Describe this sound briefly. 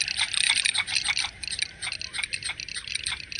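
Garganey drake calling with its dry, rapid rattle in long runs of quick clicks.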